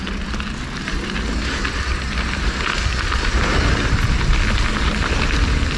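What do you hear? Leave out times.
Mountain bike rolling down a dirt trail: tyres crackling over dirt and loose rock, with sharp clicks and rattles from the bike now and then over a low rumble of wind on the microphone.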